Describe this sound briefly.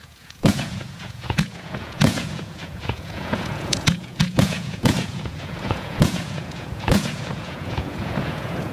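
Aerial fireworks bursting overhead.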